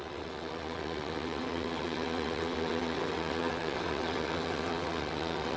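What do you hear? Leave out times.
Stationary passenger train idling.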